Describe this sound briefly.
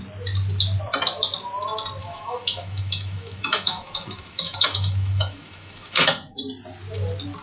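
Typing on a computer keyboard: irregular runs of key clicks with short pauses between them, over a faint low hum.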